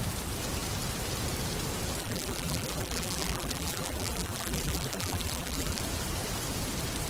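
Rain falling steadily, a faint, even hiss and patter.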